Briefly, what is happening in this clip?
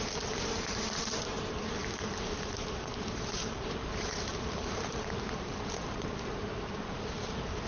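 Bees buzzing steadily as they work raspberry blossoms, pollinating the flowers.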